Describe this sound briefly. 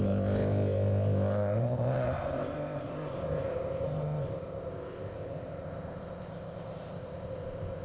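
2017 Honda Civic's 2.0-litre four-cylinder exhaust.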